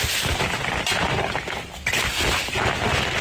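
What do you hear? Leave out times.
A backpack being unpacked by hand: fabric and a plastic shopping bag rustling and crinkling, with many short knocks as tubes of caulk and cans are taken out and set down on the floor.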